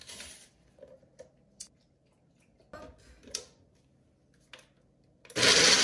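A few light clicks and taps of things being handled, then near the end a countertop blender runs loudly for a little over a second, switching on and off abruptly, as it blends a smoothie.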